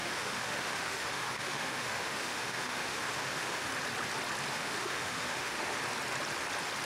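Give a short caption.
Small 12-foot tiered creek waterfall pouring over rock ledges into a pool: a steady, even rush of falling water.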